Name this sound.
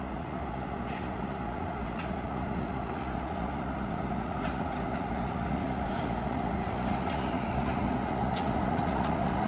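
freight train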